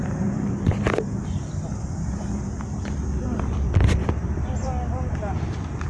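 Bicycle ride filmed handheld: a steady rumble of tyres and wind, with three quick sharp clicks about half a second in and one loud knock about three and a half seconds in.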